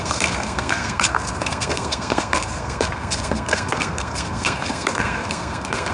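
Pickleball rally: paddles striking the hollow plastic ball with sharp pops, about nine hits at uneven intervals of roughly half a second to a second.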